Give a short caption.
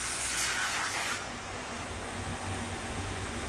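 Kia SKT-21LM CNC turning center running, a steady low machine hum with a whirring noise over it, amid the general din of shop machinery.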